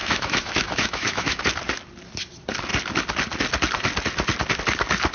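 Shaker bottle being shaken hard to mix pre-workout powder into liquid: rapid, even rattling knocks, with a brief pause about two seconds in.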